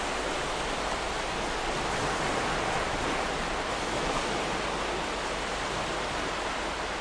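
Ocean waves washing on the shore, heard as a steady rushing noise.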